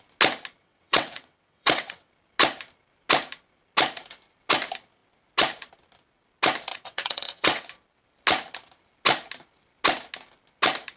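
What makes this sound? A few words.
airsoft gun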